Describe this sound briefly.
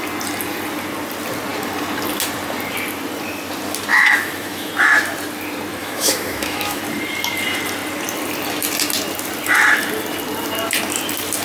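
Wet eating sounds of fingers picking through a fried fish on a steel plate and of mouth chewing, with a few sharp clicks. Short harsh calls cut in several times, sometimes in pairs, and are the loudest sounds.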